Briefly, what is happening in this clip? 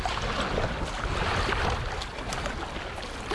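Swift, choppy river water rushing around a kayak, with wind buffeting the microphone as a low rumble and the splashes of double-bladed paddle strokes.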